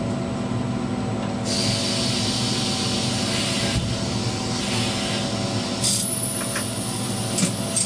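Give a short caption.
Inside the cab of a ČD Cargo class 340 electric locomotive rolling slowly: a steady electrical hum with wheel and rail noise.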